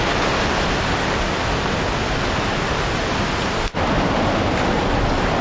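Steady rushing outdoor noise in wet rainforest, a broad even hiss with no distinct events. It cuts out briefly at the start and again about three and a half seconds in.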